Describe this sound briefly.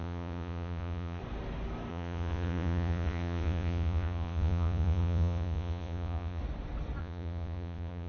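People talking all around while two vans drive past close by.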